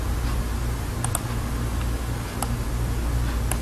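Computer mouse clicking: a few sharp clicks about a second apart, one of them a quick double click, over a steady low hum.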